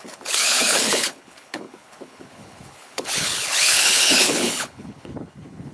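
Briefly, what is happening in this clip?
Cordless drill running in about five short bursts, its motor speed rising and falling, as it bores into the rim of a plastic feeder trough.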